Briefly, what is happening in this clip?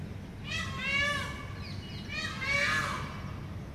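Indian peafowl (peacock) calling.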